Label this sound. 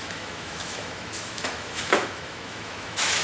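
cardboard box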